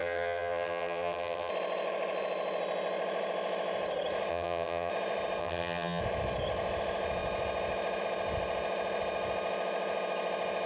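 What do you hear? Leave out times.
Steady whine of the electric motors and hydraulic pumps of scale RC construction machines.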